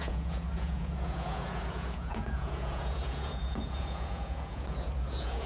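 Chalk drawing long straight lines on a chalkboard: soft scraping strokes with a few sharp taps as the chalk meets the board, over a low steady hum.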